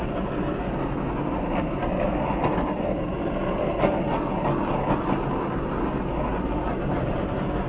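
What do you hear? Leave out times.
A handheld torch: a few sharp igniter clicks.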